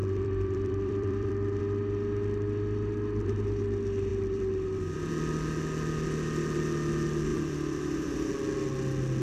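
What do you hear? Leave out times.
Motorcycle engine running at road speed over a rush of wind.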